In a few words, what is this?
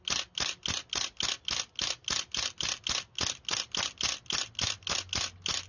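BB gun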